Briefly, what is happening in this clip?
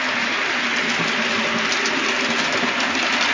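A 4mm-scale model train, a King Arthur class steam locomotive model hauling a rake of coaches, running over the layout's track: a steady whirring rush with quick clicks of the wheels over rail joints.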